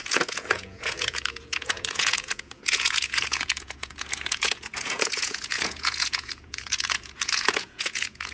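Plastic retail packaging crinkling and rustling as packaged cutlery cases are handled and pulled off display hooks, in irregular bursts of crackles. It cuts off suddenly near the end.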